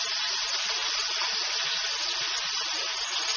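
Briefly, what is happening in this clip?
Bathroom sink tap running steadily while hands are washed under the stream.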